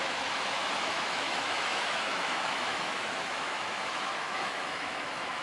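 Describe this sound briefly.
Steady city traffic noise on a rain-wet road: a continuous hiss of tyres on wet asphalt as vehicles, among them a semi-trailer truck, pass by.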